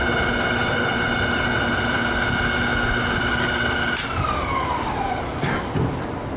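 Small bench lathe running at speed with a steady motor whine, switched off with a click a little over three and a half seconds in, the whine falling in pitch as the spindle spins down. A couple of dull knocks follow near the end.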